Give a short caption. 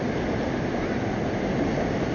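Small sea waves washing in over a rocky shore of dark lava boulders, splashing and foaming between the rocks over a steady surf rush.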